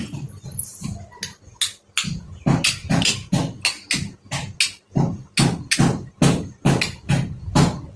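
Repeated sharp plastic taps and knocks, about two or three a second, as a small plastic lid is banged about.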